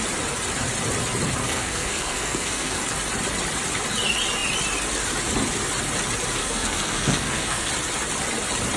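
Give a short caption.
Steady rush of running water.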